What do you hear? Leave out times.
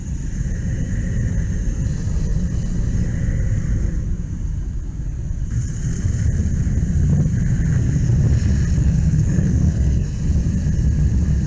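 Loud, steady rumble of large fires burning on mock rail cars while hose streams spray onto them, picked up close by a helmet-mounted camera.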